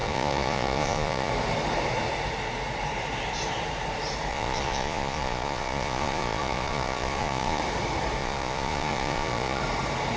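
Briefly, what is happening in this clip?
Sotetsu 12000 series electric train passing through a station at speed without stopping: a loud, steady rumble of wheels on rail.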